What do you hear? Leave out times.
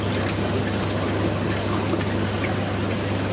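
Water trickling and splashing steadily, over a constant low hum.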